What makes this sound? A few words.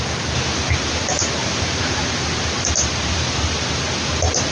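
computer mouse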